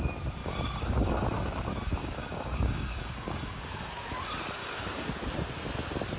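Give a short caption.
Mitsubishi Pajero SUV driving slowly through floodwater, its tyres churning and pushing a sloshing wake, with wind buffeting the microphone.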